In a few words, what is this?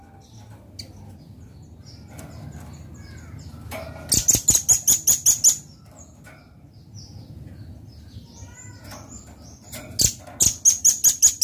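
nuthatch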